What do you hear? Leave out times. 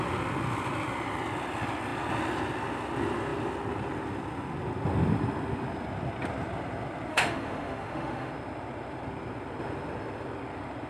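Komatsu PC120-5 hydraulic excavator running steadily as it swings its boom back from the truck and digs into the pit.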